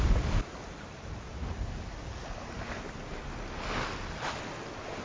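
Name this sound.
ocean waves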